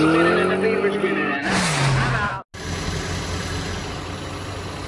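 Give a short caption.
An engine revving.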